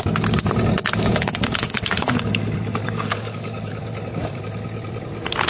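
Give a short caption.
Car tyre rolling over plastic toy vehicles on asphalt and crushing them.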